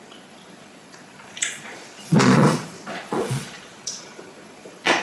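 A wooden chair knocking and scraping briefly about two seconds in, followed by a few softer knocks and handling noises.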